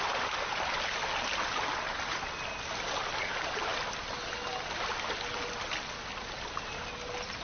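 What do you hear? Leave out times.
Shallow water babbling and trickling, with small splashes, slowly getting quieter.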